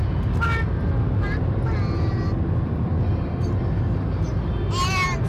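Road and engine noise inside a moving car's cabin at highway speed: a loud, steady low rumble.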